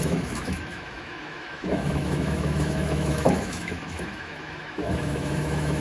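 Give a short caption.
Electrolux Turbo Economia 6 kg top-loading washing machine agitating its load.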